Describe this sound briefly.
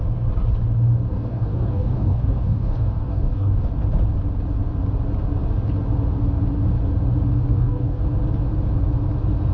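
Ambulance on the move, heard from the patient compartment: a steady low rumble of engine and road noise, with a few faint clicks and rattles.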